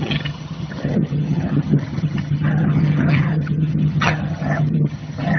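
Seven-week-old English bulldog puppies vocalising as they play, with a rough low rumble through most of the stretch and a few short higher-pitched sounds around two and a half and four and a half seconds in.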